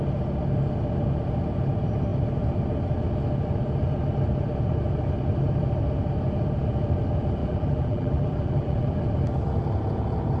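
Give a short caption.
Caterpillar C9 ACERT diesel engine of a 2004 Neoplan AN459 articulated transit bus, heard from inside the bus, running steadily at a nearly constant pitch.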